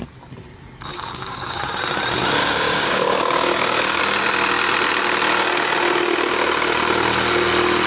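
Compact cordless reciprocating saw running and cutting through a 2-inch PVC pipe, starting about a second in and stopping suddenly near the end. A couple of short knocks come before it starts.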